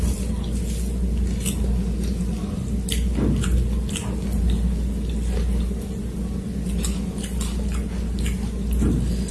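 Fingers mixing and squeezing rice with chicken curry on a plate, making soft wet squishing and clicking sounds, along with chewing, over a steady low hum.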